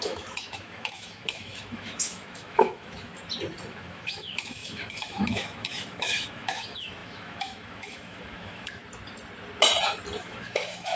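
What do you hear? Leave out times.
Metal spoons clinking and scraping against ceramic bowls and plates during a meal, in scattered light clinks.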